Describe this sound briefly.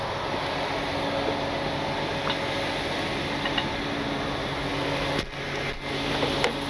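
Tow truck engine running steadily at idle, with a few light clicks and knocks from the wheel-lift gear being handled.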